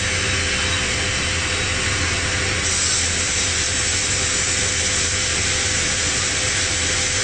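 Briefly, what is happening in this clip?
Air-fed blast gun in a media blasting cabinet hissing as it blasts a part.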